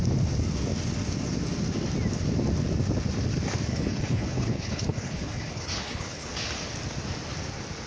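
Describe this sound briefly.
Wind buffeting a handheld camera's microphone in an open city square, a rumbling, gusty noise that rises and falls.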